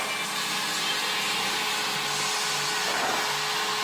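Steady mechanical hum with a thin steady tone running through it, and one brief louder sound about three seconds in.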